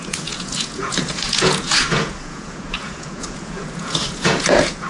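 Knife cutting through a raw chicken thigh along the bone: faint scrapes and short clicks, a little louder toward the end.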